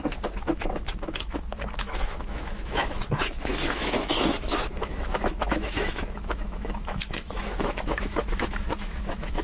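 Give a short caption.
Close-miked eating sounds: wet chewing, lip smacking and slurping on a glazed braised joint of meat on the bone, with the meat and skin being torn apart by hand and plastic gloves crinkling. A dense run of small clicks and crackles throughout, with no pauses.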